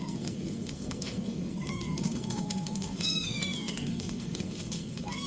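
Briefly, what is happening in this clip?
Kittens mewing.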